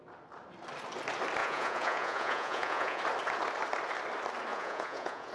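Congregation applauding: the clapping swells in about half a second in, holds, and dies away near the end.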